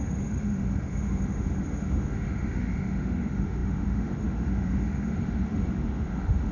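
JR West Series 381 electric limited-express train pulling slowly into the station, giving a steady low rumble as it approaches.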